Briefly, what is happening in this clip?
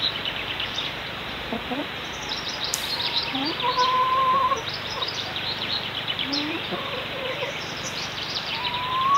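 Small birds chirping and twittering faintly and almost continuously.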